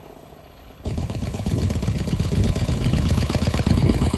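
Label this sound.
motorcycle engine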